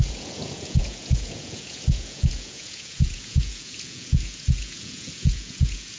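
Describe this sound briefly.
A slow, steady heartbeat.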